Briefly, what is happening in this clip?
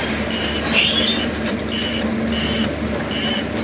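Motorcycle cylinder boring machine running.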